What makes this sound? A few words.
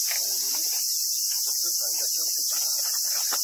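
insects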